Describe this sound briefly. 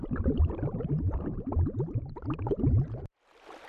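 Steady rushing of running water, like a stream.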